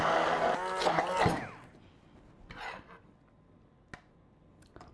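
Handheld stick blender's motor running in a tall glass of mayonnaise as it whips oil into the emulsion, its hum wavering slightly with the load. It switches off about one and a half seconds in and winds down with a falling whine, followed by a few light knocks of the blender against the glass.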